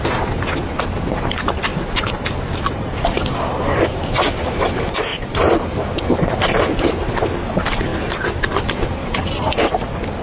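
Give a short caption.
Close-miked chewing and biting of braised pork belly: a steady run of wet mouth clicks and smacks, with a few louder ones scattered through.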